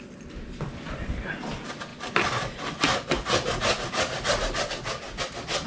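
Raw potatoes being grated by hand on a grater: a rhythmic run of rasping strokes, about three a second, faint at first and then clear from a little past halfway.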